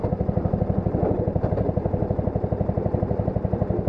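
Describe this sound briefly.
A railroad speeder's small engine running steadily at cruising speed as the car rolls along the track.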